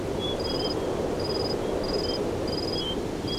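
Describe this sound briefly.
Outdoor ambience.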